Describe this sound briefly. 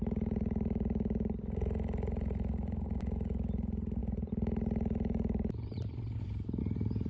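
Cheetah purring right against the microphone.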